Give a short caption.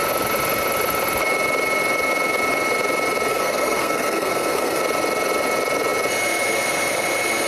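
Steady helicopter turbine engine noise with several high, even whining tones.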